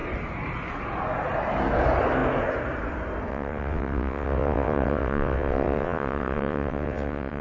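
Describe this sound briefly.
Road traffic on a city street: cars and taxis passing one after another, each swelling and fading over a steady low rumble.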